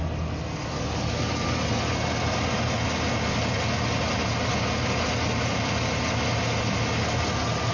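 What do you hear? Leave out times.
Chevrolet Silverado 2500HD's 6.0L gas V8 running at a steady idle under a loud, even hiss.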